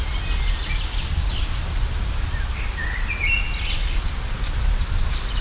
project: klang raum garten/ sound in public spaces - in & outdoor nearfield recordings
stadtgarten, vorderer hauptweg, 22 April 2008